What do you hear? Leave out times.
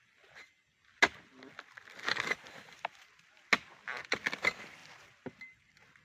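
Pole-mounted harvesting chisel (dodos) chopping into the fibrous base of an oil palm's fronds and fruit bunch stalks.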